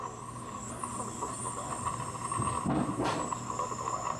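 General Electric C-403A tube radio's speaker giving a weak AM station that is mostly hiss and static with a thin high whistle, its plate voltage being brought back up from about 70 volts, where reception was fading and turning garbled. A short click about three seconds in.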